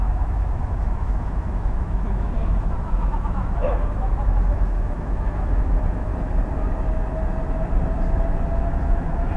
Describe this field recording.
22:58 Brno, Lužánky - park ambience, winter night, (remote microphone: AOM5024HDR | RasPi2 /w IQAudio Codec+)